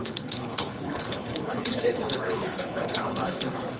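Light, irregular clicks of clay poker chips being handled at the table, a dozen or so short sharp ticks over faint background chatter.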